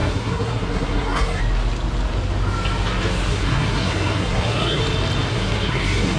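Stir-frying cabbage, egg and greens in a steel wok over a gas burner: a steady low roar with sizzling, and a metal ladle scraping and knocking against the wok a few times.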